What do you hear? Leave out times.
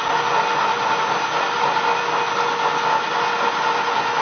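Metal lathe running steadily under a cut, a continuous mechanical noise with a steady whine on top.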